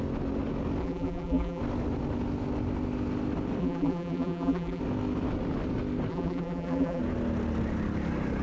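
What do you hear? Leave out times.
Briggs & Stratton LO206 single-cylinder four-stroke kart engine running near full revs, heard onboard at the driver's helmet.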